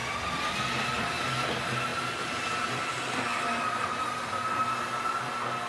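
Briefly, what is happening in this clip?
Vintage Tri-ang model train motors whining steadily as the trains run around the track, the pitch wavering slightly as they go. The whine is the normal running noise of these old Tri-ang motors.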